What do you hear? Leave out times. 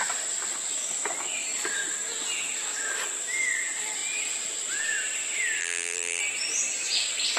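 Tropical forest ambience: a steady high-pitched insect drone.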